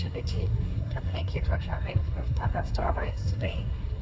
Aéroport de Bahreïn-Muharraq, Rd, Muharraq, Bahreïn - Barhain International Airport - Flight LH0636 form Frankfurt
Barhain International Airport - Flight LH0636 form Frankfurt
Ambiance dans l'avion à l'atterrissage.